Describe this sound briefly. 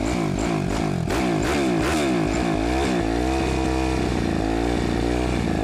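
Suzuki RM-Z250's single-cylinder four-stroke engine, with a Pro Circuit exhaust, idling steadily while warming up.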